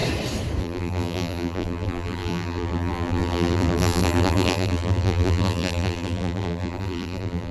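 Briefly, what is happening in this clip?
BNSF double-stack container freight train passing at speed: steady rumble and clatter of wheels over the rails.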